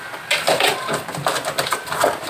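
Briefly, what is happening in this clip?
Irregular rustling, crinkling and soft taps of a foil-faced foam heat-insulation mat being pressed and smoothed by hand onto the underside of a car bonnet.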